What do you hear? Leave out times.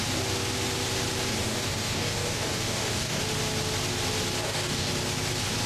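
Steady hiss with a low electrical hum from a blank stretch of old videotape.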